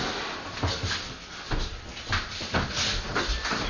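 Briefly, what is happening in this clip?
Irregular knocks, taps and rustling from someone handling things at a desk.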